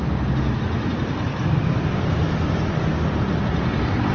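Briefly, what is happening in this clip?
Street traffic: cars and motorcycles running through an intersection.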